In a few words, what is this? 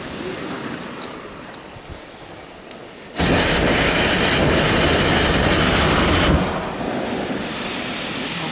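propane burner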